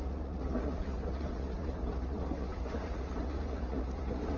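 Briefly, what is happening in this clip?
Low steady rumble of a river cruiser's engine running, mixed with wind on the microphone and water noise.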